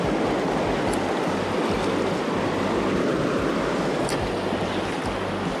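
River water rushing steadily, with a few faint clicks.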